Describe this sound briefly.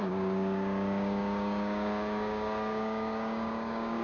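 A race car's engine heard from inside the car under hard acceleration: the pitch climbs through the revs.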